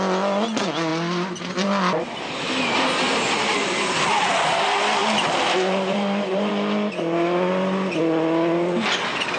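Subaru Impreza WRC rally car's turbocharged flat-four engine revving hard under acceleration, its pitch climbing and dropping with quick upshifts. This happens twice, with a noisier stretch without a clear engine note in between.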